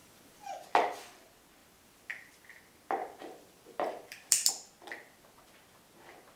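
A hand-held dog-training clicker and small knocks of handling: several sharp clicks at uneven intervals, the loudest about half a second in and again just before the middle, with fainter ones after.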